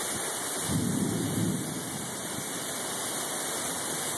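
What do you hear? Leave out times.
Heavy rain pouring steadily, with several low rumbles that swell and fade.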